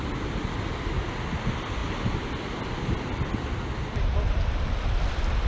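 Surf washing on the beach, with wind blowing across the microphone. About three and a half seconds in, the low wind rumble turns suddenly louder and stays that way.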